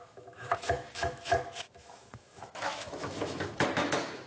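A chef's knife dicing bacon on a wooden cutting board, a quick series of sharp chops about three a second. About two and a half seconds in, a wooden spoon stirs and scrapes diced bacon and onion in a skillet over a steady sizzle.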